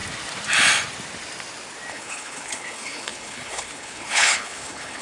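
A person blowing on the smouldering embers and ash of a wood fire to revive it: two short breathy puffs, about a second and about four seconds in, over faint crackling from the embers.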